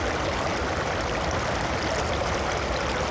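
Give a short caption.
Water flowing steadily, an even rushing sound with no rise and fall.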